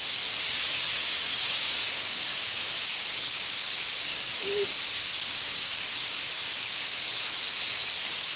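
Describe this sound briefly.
Steady high-pitched hiss of outdoor ambience.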